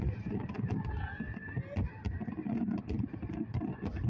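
Fireworks finale: aerial shells bursting in rapid succession, a dense run of sharp bangs and crackles over a continuous low rumble.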